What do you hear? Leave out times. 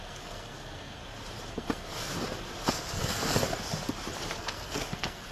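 Plastic sheeting, bubble wrap and cardboard rustling and crinkling in bouts as rubbish is moved by hand.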